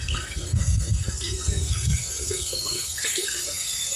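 Water sloshing and small splashes from a person wading chest-deep in a canal and ducking under the surface, with a few dull low thumps.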